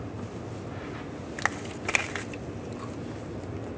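Two small clicks and light crackling as the power steering pressure and return hose fittings and their corrugated plastic sleeves are handled and lined up against the steering rack, over a low steady background hiss.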